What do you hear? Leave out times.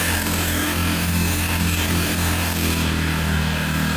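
Generac 4000-watt portable generator being pull-started on half choke: rope pulls.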